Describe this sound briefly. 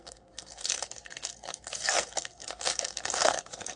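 Foil wrapper of a Topps Chrome trading-card pack being torn open and crinkled by hand.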